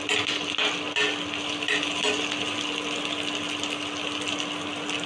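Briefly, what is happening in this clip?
Sliced onions and green chillies sizzling in oil and ghee in a steel pot, frying toward golden brown, with sharp clinks and scrapes of the spatula against the pot as they are stirred.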